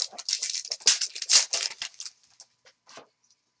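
Trading card packs and cards being handled: about two seconds of dense crinkling and rustling, then a few scattered clicks and rustles near the end.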